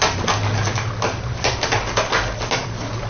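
A deck of tarot cards being shuffled by hand: about a dozen soft, irregular card clicks and slaps.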